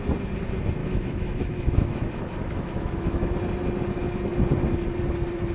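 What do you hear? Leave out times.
Rental go-kart engine heard from the kart itself, its note rising and falling with the throttle through the corners.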